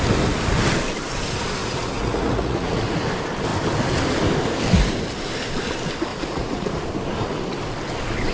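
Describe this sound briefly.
Sea waves surging and washing against shoreline rocks, with wind buffeting the microphone.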